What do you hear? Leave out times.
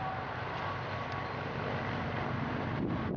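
A steady drone of a distant engine, with wind on the microphone.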